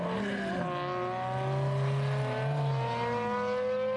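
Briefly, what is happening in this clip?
Lamborghini Aventador 6.5-litre V12 engines revving and accelerating one after another as the cars pull away, the engine note climbing and dropping back several times.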